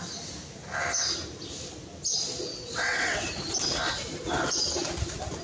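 Pigeons flapping their wings as they fly in to the feed, with crows cawing again and again, roughly once a second, and a sharp click about three and a half seconds in.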